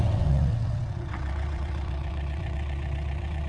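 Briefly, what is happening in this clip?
Tractor engine running steadily at raised revs.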